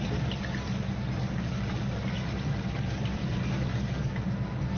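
Water poured in a steady stream from a stainless steel kettle into a large pot of meat and broth on the stove, over a steady low hum.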